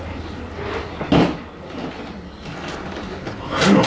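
A large plastic fountain-drink cup set down on a table with a single sharp knock about a second in, and another short knock near the end.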